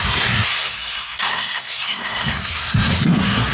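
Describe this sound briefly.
Gusty wind on the microphone: an uneven low rumble with a hiss that swells and drops several times.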